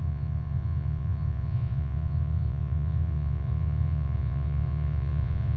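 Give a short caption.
GE diesel locomotives running under power at the head of a coal train. Their engines make a steady low drone that grows louder as the train approaches.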